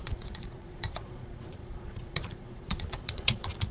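Typing on a computer keyboard: irregular key clicks in quick runs, with a pause of about a second in the middle.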